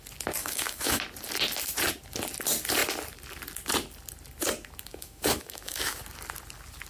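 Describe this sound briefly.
Hands poking, pressing and stretching glossy slime, which gives off sticky crackling and popping clicks. The clicks come in bursts with quieter gaps between them.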